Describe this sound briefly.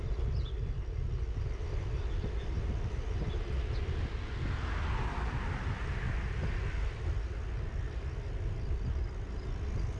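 Road traffic heard from a moving bicycle over a steady low rumble.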